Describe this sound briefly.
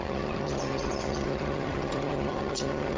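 An engine running steadily with an even hum.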